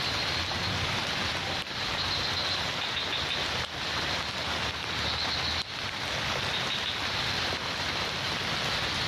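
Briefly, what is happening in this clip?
Steady heavy rain falling on forest foliage.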